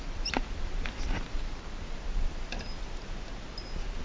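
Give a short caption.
Handling noise in a kayak as a landing net holding a bass is lifted aboard.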